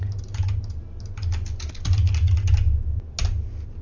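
Typing on a computer keyboard in quick bursts of keystrokes, with one sharper keystroke near the end.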